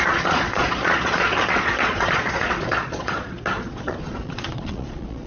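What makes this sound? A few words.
applause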